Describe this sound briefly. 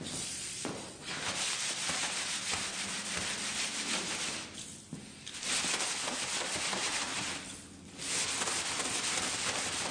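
A cloth rag scrubbed hard back and forth over a dirty motorcycle seat, a steady rasping rub in long stretches broken by short pauses.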